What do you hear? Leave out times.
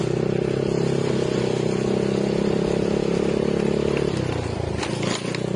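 Small motorcycle engine running steadily while riding, with its note dropping briefly several times as the throttle eases.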